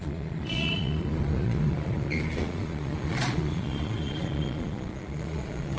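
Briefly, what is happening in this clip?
A butcher's knife knocking sharply on a wooden chopping block a few times while a slaughtered chicken is handled, over a steady low hum. A few short high chirps come in between.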